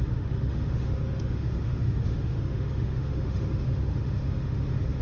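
Steady low drone of a semi truck's engine and road noise, heard inside the sleeper cab while driving.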